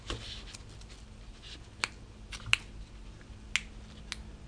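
Clear plastic cling wrap crinkling and crackling as hands press and squeeze a wrapped part, giving a handful of separate sharp clicks; the loudest comes near the middle.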